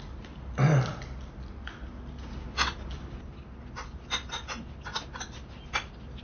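Eating at a table: metal cutlery clicking and scraping on ceramic plates and chewing, with a string of sharp clicks in the second half. About half a second in there is one short, loud, low vocal sound, like a burp or an 'mm'.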